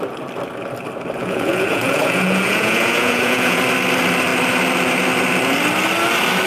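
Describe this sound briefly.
Countertop blender motor blending a thick sauce with chopped bacon, its speed dial turned up in steps.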